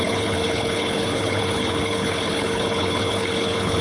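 Manual metal lathe running steadily under power feed, taking a facing cut on an aluminium part: an even hum with one constant mid-pitched tone.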